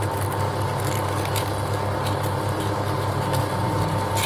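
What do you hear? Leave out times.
Metal lathe running steadily, its motor and spinning three-jaw chuck giving a low hum during a polishing operation.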